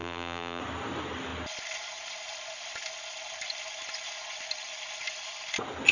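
Steady hiss, with light clinks and scrapes as meat is tipped from a bowl into an aluminium pressure cooker, most of them near the end.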